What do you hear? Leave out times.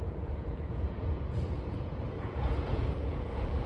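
Diesel locomotive hauling a rake of new subway cars into the station at low speed, its engine running and the rumble of the train growing louder as it approaches.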